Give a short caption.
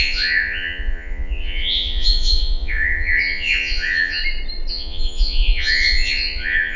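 Several songbirds singing and calling over one another in a continuous chorus of quick, varied, high phrases.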